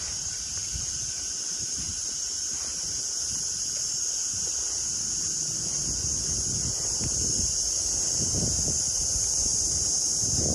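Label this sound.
cicada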